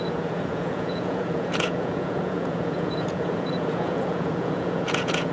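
Camera running noise: a steady low hum under an even hiss. One sharp click comes about one and a half seconds in, and two quick clicks come near the end.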